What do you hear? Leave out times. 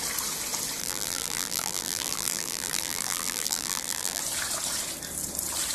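Fountain water from a 40-watt submersible pump spraying up and splashing steadily back into a plastic tub.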